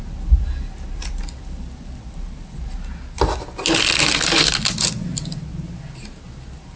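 Baking parchment on a tray crinkling and rustling under fingers for about a second near the middle, after a sharp click. Around it are soft handling sounds of cookie dough.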